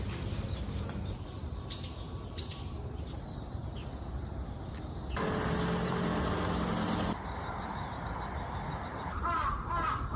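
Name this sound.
crow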